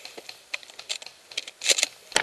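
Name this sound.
airsoft gun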